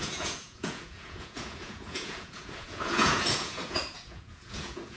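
Tools being rummaged through: irregular metallic clinks and knocks, with a louder scraping clatter about three seconds in, as a hammer is fetched from the tool storage.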